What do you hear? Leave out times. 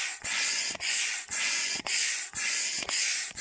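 Hand pump pushing air into a large vinyl inflatable duck.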